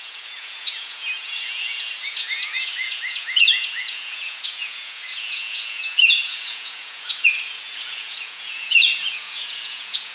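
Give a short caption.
Several birds chirping in short, repeated calls and quick sweeping notes over a steady high-pitched drone of insects.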